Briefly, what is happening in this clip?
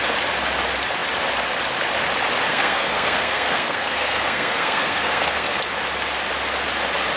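Heavy rain pouring down in a steady downpour.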